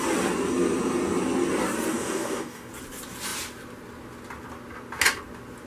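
Heat gun blowing steadily, as used to bring up cells and pop bubbles in wet acrylic pour paint; it cuts off suddenly about two and a half seconds in. Then a quiet stretch with a single sharp click a little before the end.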